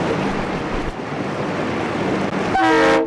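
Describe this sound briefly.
A 4WD MAN off-road truck driving over loose gravel, its engine and tyres making a steady rumbling noise.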